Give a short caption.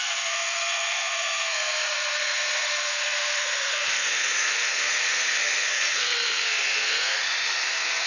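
A hand tool picks and pries at the old wooden handle stub wedged in a rusty axe eye, giving small clicks and scrapes and a couple of sharp knocks.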